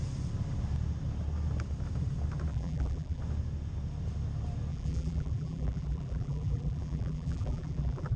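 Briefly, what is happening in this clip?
CFMOTO CForce ATV engine running steadily while riding over a rough dirt trail, a continuous low rumble with wind buffeting the microphone. Short clicks and knocks come through now and then.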